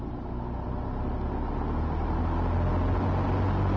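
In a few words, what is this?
box fan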